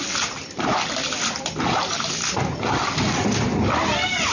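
Hands slapping and sloshing in shallow muddy water, a quick irregular run of splashes while feeling through the mud for fish. A short high-pitched cry sounds near the end.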